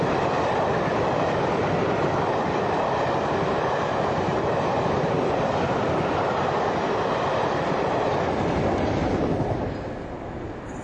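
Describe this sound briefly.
Passenger trains of coaches running past at speed.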